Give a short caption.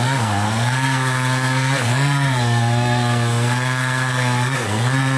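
Chinese-made two-stroke chainsaw running at high revs while cutting wood.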